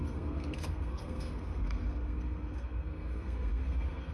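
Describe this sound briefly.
A few light clicks and taps as a knife in a plastic sheath is picked up off a wooden table and handled, over a steady low rumble.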